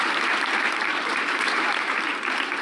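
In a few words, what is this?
applause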